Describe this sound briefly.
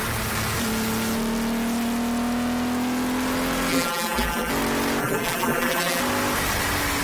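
Palmer JPLM racing car's engine heard from inside the open cockpit, over rushing wind and road noise.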